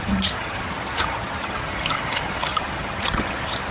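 Someone chewing a raw, tough plantain leaf: scattered soft crunches and mouth clicks, with a brief closed-mouth hum near the start.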